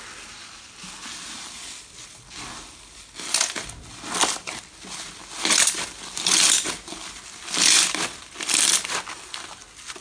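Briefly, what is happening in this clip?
Foamy slime in a tub crackling and tearing as a hand presses into it and pulls it up.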